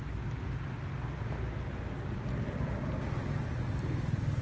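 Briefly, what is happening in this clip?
Steady low rumble of outdoor background noise.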